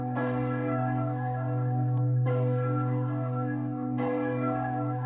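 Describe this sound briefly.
A single large church bell swinging.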